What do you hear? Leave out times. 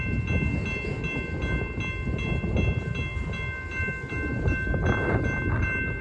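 Freight train of autorack cars rolling past: a continuous rumble and rattle of steel wheels on the rails, with a steady high ringing of several pitches held above it.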